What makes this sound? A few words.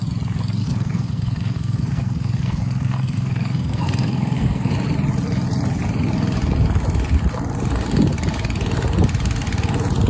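snowblower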